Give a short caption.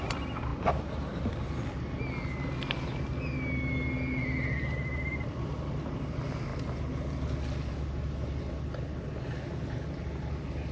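An engine running steadily with a low, even hum.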